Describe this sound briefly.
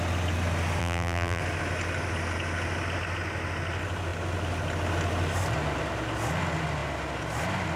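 Small-block 350 V8 with an Edelbrock 1405 four-barrel carburetor, idling steadily.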